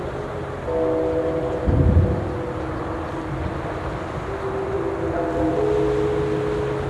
New Years Eve in Tsuji, Rittō-shi, Shiga-ken, Japan - New Year 2018 Temple Bells and Fireworks
New Year's eve recording in a field in Japan. We can hear temple bells, traffic, trains, and other sounds. At midnight nearby fireworks and a neighbor's firecracker announce the new year. Recorded with an Audio-Technica BP4025 stereo microphone and a Tascam DR-70D recorder mounted on a tripod.